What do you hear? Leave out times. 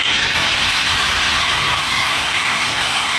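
HO-scale model freight train running on layout track, hauled by a model SBB Cargo Re 482 electric locomotive. It begins with the locomotive's motor whine and a low hum.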